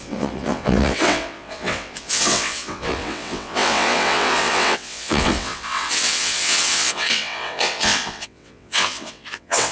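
Unboxing sounds: a heavy thunk as the cardboard box lands on the kitchen counter about a second in, then plastic wrapping rustling as the packed appliance is pulled out, and a string of knocks and clicks as parts are set down on the worktop near the end.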